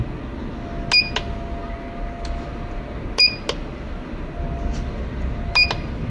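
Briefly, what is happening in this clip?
Keypad beeps from a Mucar TPMS T90 tyre-pressure sensor tool as its buttons are pressed to scroll through menus. There are about thirty short, high single beeps at irregular spacing, some coming in quick runs of two to four.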